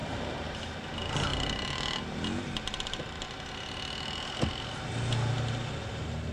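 City road traffic with a small hatchback car driving up and pulling in, its engine and tyres a steady low rumble. A single sharp knock comes about two-thirds of the way through.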